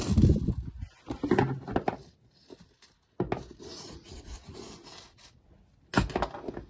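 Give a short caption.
Small screwdriver working the screws out of a plastic TS-836 plug-in watt meter case: scattered light clicks and scrapes.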